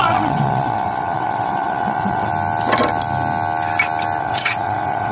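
A steady hum made of several level tones, with about four sharp metal clinks spread over the second half as a hammer and punch are handled against the steel final-drive gear hub of a road roller.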